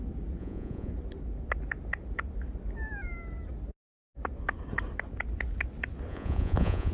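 A cat gives one short, falling meow about three seconds in. Before and after it come runs of short, sharp clicks, about six in a second and a half, which are the loudest sounds.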